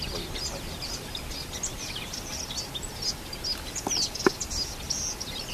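Small birds chirping in many quick, high calls against an outdoor background, with two sharp clicks a little past four seconds in.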